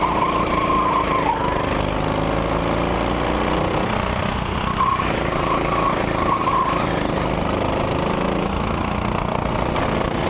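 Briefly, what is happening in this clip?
Go-kart engine heard from the driver's seat, running hard, its pitch rising and falling as the kart accelerates and slows for corners.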